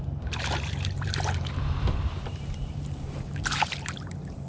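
A hooked fish splashing and thrashing at the water's surface beside a boat as it is played to the hull, a few separate splashes with the biggest near the end. A low steady hum of an electric trolling motor runs underneath.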